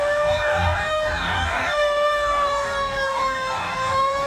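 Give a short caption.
Several emergency-vehicle sirens sounding at once from fire engines and an ambulance, their wailing and fast yelping tones overlapping and sliding up and down.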